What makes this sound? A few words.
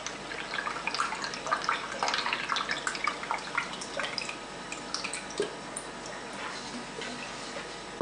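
liquid pouring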